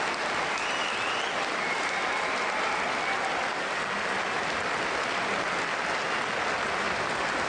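Arena crowd cheering and applauding steadily.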